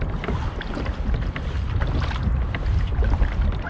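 Wind buffeting the microphone in a steady low rumble, with small water splashes lapping against a plastic fishing kayak's hull.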